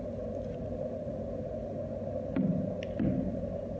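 Two short, dull knocks about half a second apart near the end, as a small steel extruder barrel is set down on a table among the loose screws, over a steady low room hum.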